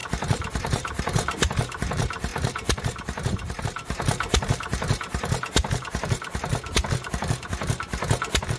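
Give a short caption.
International Harvester Type M 3 HP hit-and-miss engine running, a steady rapid mechanical clatter of firing and valve gear. It is running with its crankcase breather stuck.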